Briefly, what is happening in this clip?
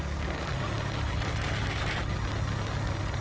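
Suzuki GS150 single-cylinder four-stroke motorcycle engine running steadily under way, with rushing noise over it and a vehicle horn tooting at times.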